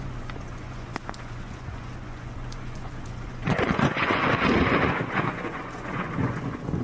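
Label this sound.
thunderstorm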